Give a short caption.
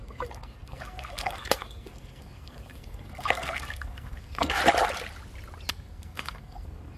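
Shallow muddy pond water sloshing and splashing irregularly as people wade chest-deep and feel through it by hand for clams.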